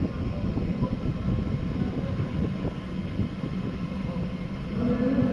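Large Delta WASP 3MT delta 3D printer with a pellet extruder running: a steady mechanical rumble, with a humming tone that comes in about four and a half seconds in.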